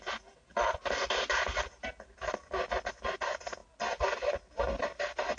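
A ghost-hunting spirit box, a radio sweeping rapidly through stations, played through a small speaker: choppy bursts of static and broken radio fragments, chopped off several times a second with short gaps between.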